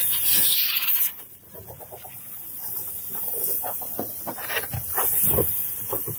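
Compressed-air blow gun hissing as it blows dust out of a car's trunk, cutting off suddenly about one and a half seconds in. Short bird calls follow.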